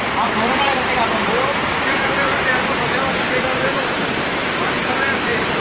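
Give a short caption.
Heavy rain pouring down and floodwater rushing along a street, a loud, steady rush of water.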